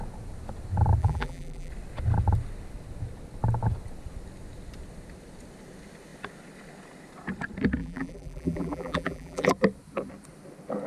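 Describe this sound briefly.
Muffled underwater sounds heard through a diver's camera housing.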